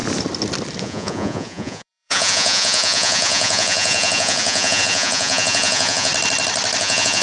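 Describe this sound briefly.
Off-road vehicle engine running hard close by, with a fast, even rattling beat.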